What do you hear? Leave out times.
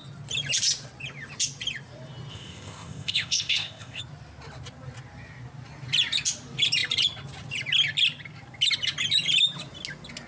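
Birds chirping and squawking in repeated short bursts, about seven clusters with quiet gaps between them, over a steady low hum.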